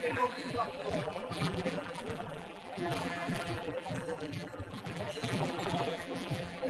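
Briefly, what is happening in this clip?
Indistinct voices chattering in a reverberant sports hall, with a volleyball thudding on the wooden floor now and then in sharp knocks.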